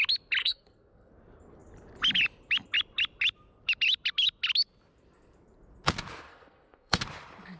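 Quick high bird chirps in two rapid runs, then two shotgun shots about a second apart, each followed by a short echo.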